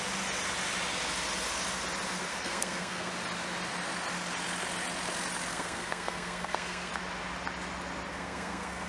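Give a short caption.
Steady city road traffic noise of passing vehicles.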